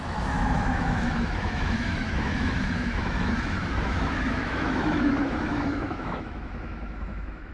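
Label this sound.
passenger train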